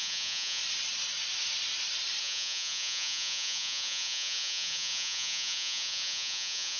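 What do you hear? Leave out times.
Gas blowtorch burning with a steady hiss, its flame held on a sand-filled steel exhaust pipe to heat it for bending.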